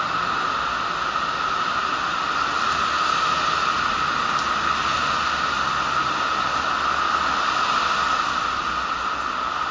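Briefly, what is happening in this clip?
Steady outdoor noise on an open-air station platform: an even hiss with a strong mid-pitched band, and a couple of faint ticks.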